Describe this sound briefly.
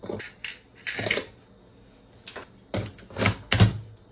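Scattered knocks and clatters of objects being handled, a few of them longer and scraping.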